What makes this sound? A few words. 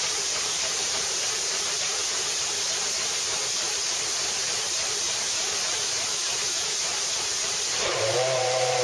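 race car engine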